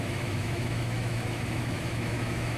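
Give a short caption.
Tugboat main marine diesel engine and its turbocharger blower running, a loud steady engine-room noise with a constant low hum.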